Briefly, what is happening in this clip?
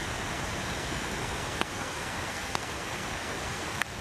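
Flood-swollen, muddy creek rushing over rocks: a loud, steady rush of storm floodwater.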